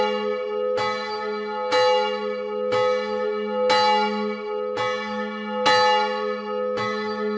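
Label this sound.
church bell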